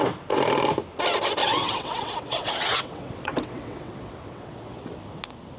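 Ratchet strap being cranked tight in a run of short ratcheting strokes, stopping about three seconds in, as it pulls the leaning shed frame back; one sharp click near the end.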